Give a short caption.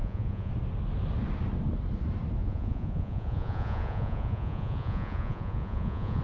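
Steady rush of wind and road noise on the microphone of a moving motorcycle, with a deep rumble throughout. Several times, passing vehicles swell up and fade away.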